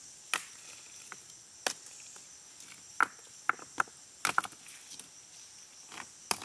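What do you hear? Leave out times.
Irregular sharp wooden knocks and snaps, from sticks or timber being worked by hand, over a steady faint high drone of insects.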